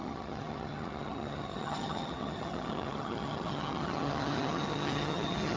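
RET metro train pulling into the station, its running noise on the rails growing steadily louder as it approaches, with a faint high whine that slowly falls in pitch.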